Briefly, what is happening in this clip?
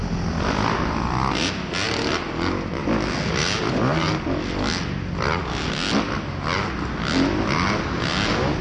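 Kawasaki KX250F four-stroke single-cylinder motocross engine revving up and down as the rider works the throttle through the track, heard from an onboard camera, with repeated rough gusts of noise over it.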